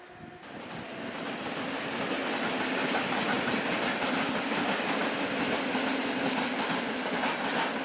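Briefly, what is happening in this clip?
Freight train of open wagons, hauled by an electric locomotive, passing close by with wheels clattering rhythmically over the rail joints.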